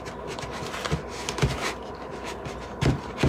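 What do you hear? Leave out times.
Thick spackle, stiffened with flour, being stirred in a clear plastic bowl.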